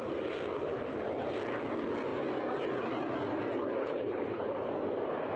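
Hawker Hunter jet flying low and fast past and climbing away, its jet engine loud and steady throughout.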